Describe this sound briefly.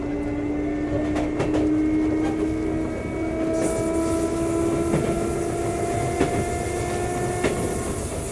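Sotetsu 9000 series electric train with Hitachi IGBT-VVVF traction control, heard from inside the car.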